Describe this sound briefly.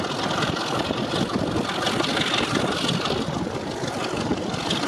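Diesel locomotive engine running, with a steady low hum and a thin high whistle.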